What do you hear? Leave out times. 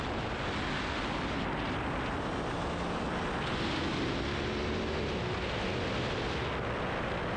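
Heavy wind rush on the microphone of a motorcycle at track speed, with the Aprilia RS660's parallel-twin engine underneath, its pitch rising in several short runs as the bike pulls out of corners.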